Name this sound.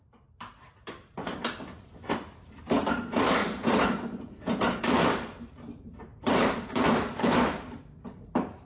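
hammer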